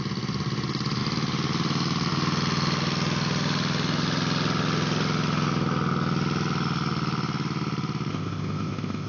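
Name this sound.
farm machine engine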